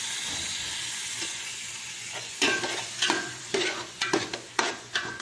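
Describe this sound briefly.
Liver and chicken frying in oil in a metal pot, sizzling steadily.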